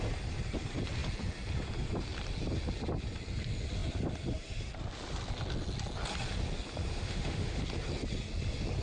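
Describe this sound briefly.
Mountain bike rattling and knocking over a bumpy dirt forest trail, with wind rumbling on the microphone.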